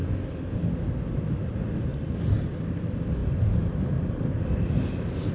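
Wind rushing over the microphone and the steady engine and road noise of a Honda scooter cruising at about 40 km/h.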